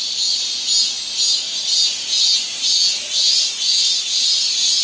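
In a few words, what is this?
cicada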